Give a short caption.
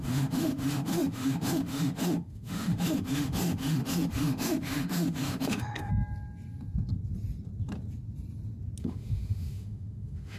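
Japanese-style pull saw cutting wood in quick, even back-and-forth strokes.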